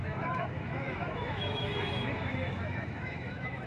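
Busy street-market noise: traffic running by and a babble of voices. A brief high-pitched tone sounds in the middle.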